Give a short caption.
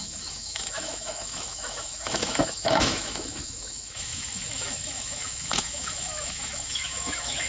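Insects keep up a steady, high, continuous drone, with scattered light footsteps and rustling in grass and leaves.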